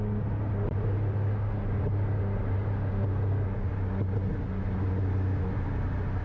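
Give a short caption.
Infiniti G35's engine heard from inside the cabin, accelerating hard with rising pitch.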